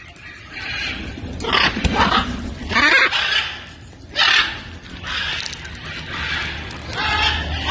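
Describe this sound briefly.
Macaws squawking: a string of loud, harsh calls.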